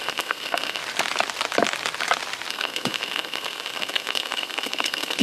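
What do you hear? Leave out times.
Fixed-blade knife chopping at the point of a wooden tent peg held against a log: irregular sharp cracks of steel biting into wood, a few much louder than the rest.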